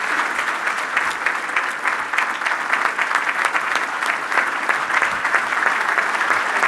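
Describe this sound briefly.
Audience applauding: dense, steady clapping from many hands, holding at an even level throughout.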